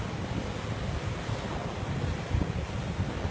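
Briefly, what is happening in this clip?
Strong wind buffeting the microphone: an uneven, gusty low rumble with a rushing hiss above it.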